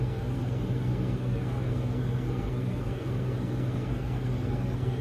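Steady low hum with a faint even hiss over it: constant room background noise with no distinct event.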